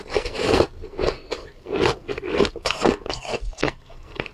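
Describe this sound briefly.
Close-miked biting and chewing of soft shaved ice: steady wet crunching and crackling, with a few louder bouts of crunching spread through.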